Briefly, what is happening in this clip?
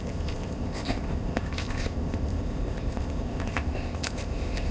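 A man biting into and chewing chicken wings close to the microphone, with many short wet smacking clicks.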